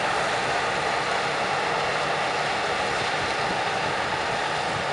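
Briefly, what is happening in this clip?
Claas Lexion combine harvester running close by as it harvests, a loud, dense, steady machine noise.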